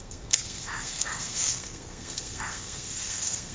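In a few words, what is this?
pruning shears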